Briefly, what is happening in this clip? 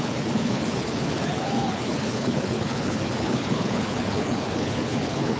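Torrential rain and floodwater rushing down a street, a loud steady noise with no breaks.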